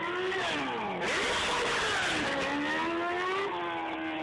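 Motorcycle engine revving hard during a burnout, its pitch climbing and falling twice. A loud rushing hiss joins it for about two seconds in the middle.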